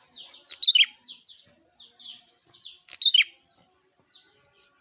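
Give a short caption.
A prenjak, a small caged songbird, calling steadily.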